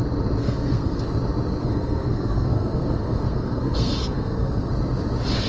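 Steady low background hum with a faint hiss in a pause between speakers, with one brief soft noise about three and a half seconds in.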